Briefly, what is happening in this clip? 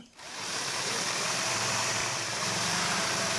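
Bosch electric drill with a 10 mm masonry bit running steadily, boring into the hard shell of an ostrich egg.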